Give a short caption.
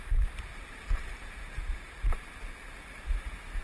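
Steady rush of a fast-flowing river.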